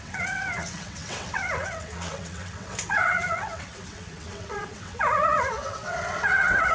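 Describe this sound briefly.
Young puppies whining and whimpering: repeated short, high, wavering cries, some falling in pitch.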